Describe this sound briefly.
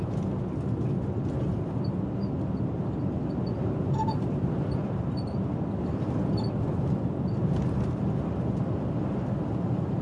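Inside a Scania R450 truck's cab on the move: the diesel engine's steady hum with road and tyre noise.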